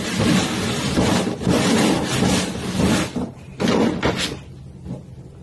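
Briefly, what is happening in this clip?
Cups being shuffled and slid quickly over the top of a cardboard box: a fast run of taps and scrapes.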